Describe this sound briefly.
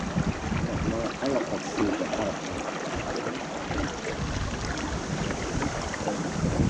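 Shallow river water flowing and rippling, with wind buffeting the microphone in uneven low gusts.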